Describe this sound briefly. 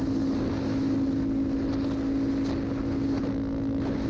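Yamaha Raptor 700R's single-cylinder four-stroke engine running at a steady cruising speed, its pitch holding nearly constant throughout.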